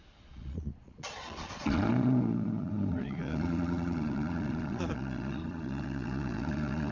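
Dodge Charger's 392 HEMI V8 cold start in a garage. The starter cranks for about a second, the engine catches with a loud flare of revs a little over one and a half seconds in, then settles into a steady fast cold idle.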